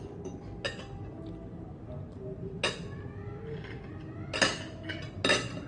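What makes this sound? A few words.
cutlery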